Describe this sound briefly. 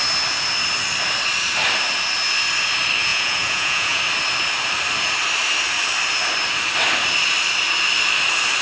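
Shay steam locomotive's whistle.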